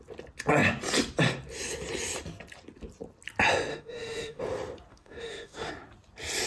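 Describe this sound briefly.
A person eating fiery cup ramen: chewing and the clicks of a plastic fork in a paper cup, broken by sharp, noisy sniffs and heavy breaths from the chili heat.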